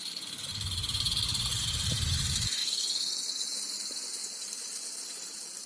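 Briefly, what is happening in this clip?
Miniature railway train running past on ground-level track.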